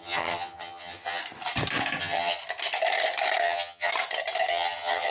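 Plastic felt-tip markers rattling and clicking against each other and against a small metal pail as a hand rummages through them, the clatter getting denser in the second half.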